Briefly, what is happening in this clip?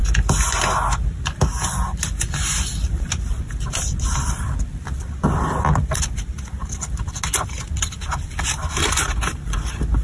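A square of origami paper being collapsed along its pre-made creases by hand.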